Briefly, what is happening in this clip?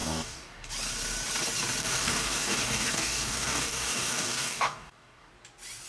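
Lego Technic vehicle's electric motor and gear train whirring and clattering as it drives and climbs a ramp, with a few brief breaks; after the last break the whir is quieter and steadier.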